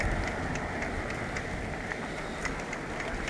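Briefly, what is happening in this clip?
Riding noise from a camera on a moving bicycle: wind buffeting the microphone in uneven gusts over the hiss of tyres on asphalt, with scattered light clicks and rattles from the bike.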